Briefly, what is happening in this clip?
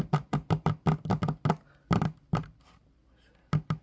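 Fingertips and fingernails tapping rapidly on a wooden table top: a dense run of small knocks over a low resonant tone.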